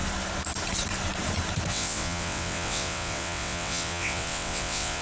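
A few separate keystrokes on a computer keyboard as a username and password are typed in.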